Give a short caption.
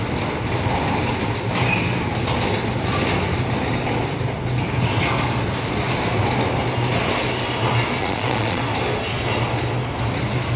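Earthquake simulator shaking through a simulated magnitude 7.8 quake: a loud, steady low rumble with rattling noise over it.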